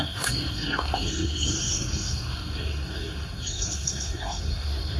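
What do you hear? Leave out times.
Insects chirring steadily in the background.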